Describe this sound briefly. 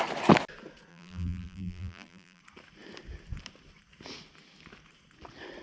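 Footsteps on a hiking trail.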